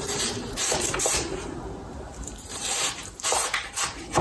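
Global chef's knife dicing an onion on a bamboo cutting board: about six crisp chops of the blade through the onion onto the board, two about a second in, then a pause, then four more near the end, the loudest last.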